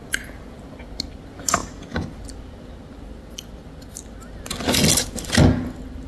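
Small sharp clicks and cracks of tamarind pods being handled. Near the end comes a rustle and the loudest click, as a hand reaches into a clear plastic container of pods.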